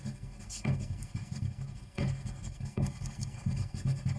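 Wax crayon colouring back and forth on paper over a wooden desk, a quiet scratchy rubbing, with three sharp taps of the crayon against the page.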